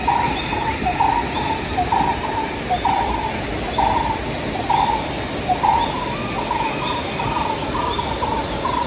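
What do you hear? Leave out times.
Jungle birds calling.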